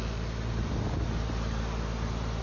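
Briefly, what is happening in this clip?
A bumboat's diesel engine running steadily with an even low drone, over the rushing wash of the boat's wake.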